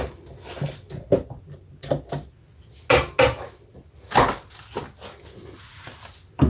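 Spatula scraping thick cream cheese filling off a mixer paddle and tapping against a stainless steel mixing bowl: a scatter of irregular taps and scrapes, with a few louder knocks about halfway through.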